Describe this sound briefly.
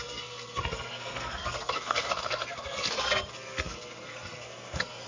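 Electric hand mixer running, its beaters churning stiff cookie dough in a plastic bowl with scraping and knocking.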